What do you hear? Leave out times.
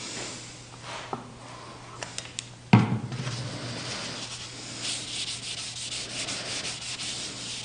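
Cloth rag rubbing oil into a wooden cutting board, faint back-and-forth wiping strokes.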